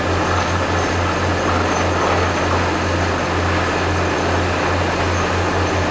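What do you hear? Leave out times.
Vesta VA650X2 diesel-driven portable screw compressor and truck-mounted drilling rig running under load for air drilling at 400 psi: a loud, steady heavy-engine drone with an even hiss over it, dipping slightly a couple of times.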